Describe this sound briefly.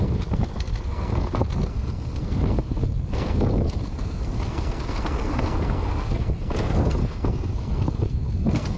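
Wind buffeting the camera microphone as a mountain bike descends a dirt trail, with a steady rumble of tyres on dirt and frequent knocks and rattles from the bike over bumps.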